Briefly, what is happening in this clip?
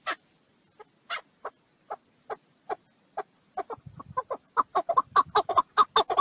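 Partridge calling: a long run of short, rapid chuck notes.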